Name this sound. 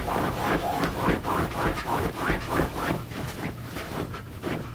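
dog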